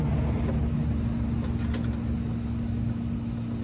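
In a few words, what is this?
car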